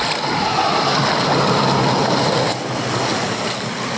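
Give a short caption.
Standing floodwater splashing and rushing into a roadside drain choked with fallen leaves.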